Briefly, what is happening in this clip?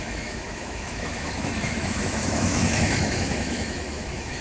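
Passenger coaches of an express train rolling past close by, the wheels clattering over the rail joints.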